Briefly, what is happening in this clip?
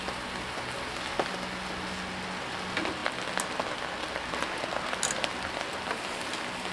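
Eonyang bulgogi (thin-sliced marinated beef) sizzling on a wire grill over hot coals: a steady crackling hiss.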